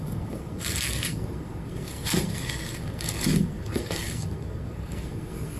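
Tissue paper crinkling in short rustles as a pair of sneakers is handled and shifted on it, with a couple of soft knocks from the shoes midway.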